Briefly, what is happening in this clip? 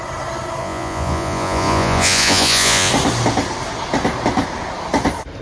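A run of diesel multiple-unit trains. One passes close by.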